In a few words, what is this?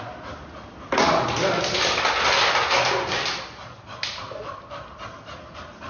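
plastic bottle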